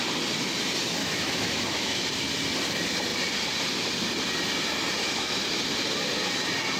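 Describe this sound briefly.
Container freight train of intermodal flat wagons rolling steadily past, with a continuous rumble and clatter of wheels on the rails.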